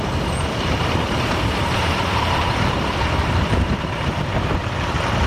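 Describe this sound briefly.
Steady low rumble of wind buffeting the microphone of a camera mounted on top of a moving velomobile, mixed with street traffic noise.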